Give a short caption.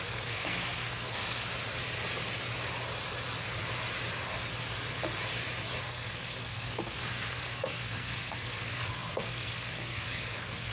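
Pork pieces and curry spices sizzling in a pot while a wooden spoon stirs them, with a few sharp clicks of the spoon against the pot.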